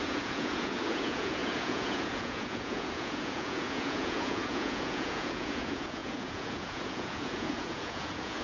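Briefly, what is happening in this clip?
Pacific Ocean surf breaking on a sandy beach: a continuous wash of waves that swells and eases a little.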